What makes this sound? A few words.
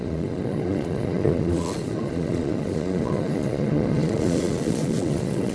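electric train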